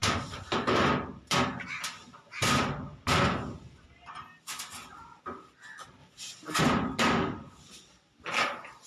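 A series of loud, irregular knocks and bangs, a dozen or so, each dying away quickly.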